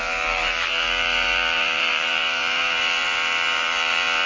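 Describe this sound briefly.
Electric hair clipper buzzing steadily as it is run over the back of the head and nape, trimming short hair.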